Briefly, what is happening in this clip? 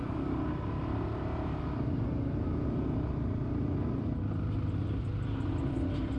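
Yamaha XT250's single-cylinder four-stroke engine running steadily under way on a dirt trail.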